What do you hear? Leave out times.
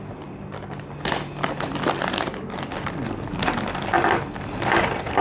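Clear plastic bag crinkling as hands open it and shake small plastic mount parts out, in several irregular bursts of rustling.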